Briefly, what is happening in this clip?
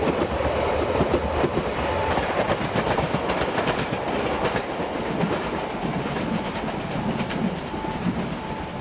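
JR Hokkaido 733 series electric multiple unit, six cars, running past at low speed. Its wheels click over rail joints and points.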